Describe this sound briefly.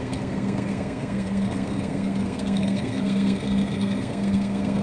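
Lorry's diesel engine running steadily while cruising on the highway, a constant low drone with road noise, heard from inside the cab.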